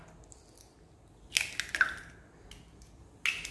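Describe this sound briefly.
Hen's eggs being cracked open over a bowl.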